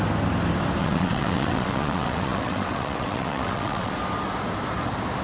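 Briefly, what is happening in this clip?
Road traffic at an intersection.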